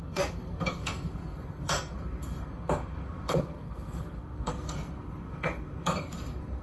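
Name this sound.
mixing bowl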